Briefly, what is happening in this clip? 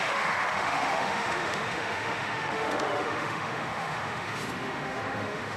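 Outdoor road traffic noise.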